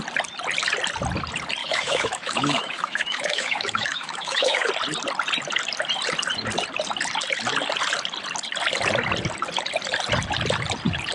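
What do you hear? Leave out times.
Water trickling and splashing around a kayak being paddled, with drips running off the paddle blades and water moving against the hull.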